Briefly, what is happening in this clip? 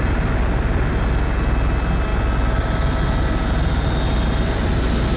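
Tour helicopter in cruise flight heard from inside the cabin: a loud, steady rotor and engine rumble with a faint steady whine above it.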